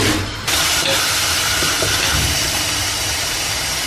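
A plastic bag rustles briefly at the start. Then a steady hiss follows, the gas burners under a kettle and teapot, with a single light click about a second in.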